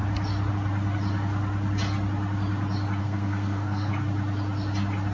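A steady low hum, with faint light clicks of a metal crochet hook working through yarn, two of them a little louder, about two and five seconds in.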